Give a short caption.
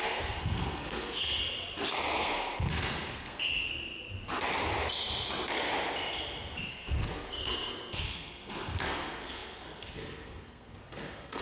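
Squash rally.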